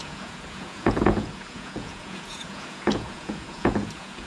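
A person eating from a plate with a spoon and fork: a few short eating and cutlery sounds over a steady background hiss.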